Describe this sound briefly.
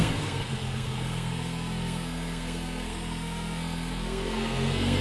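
Moto Guzzi V85 TT's air-cooled V-twin running through a MIVV Oval slip-on exhaust with carbon end cap, idling between two throttle blips.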